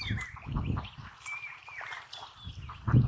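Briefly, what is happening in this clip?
A small bird chirping repeatedly in short hooked calls, over water sloshing and splashing as a man wades and hauls in a cast net.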